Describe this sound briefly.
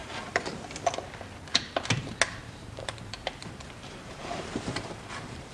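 Ratchet with an extended 12 mm socket clicking and clinking against metal as bolts are undone. It makes a run of irregular sharp clicks.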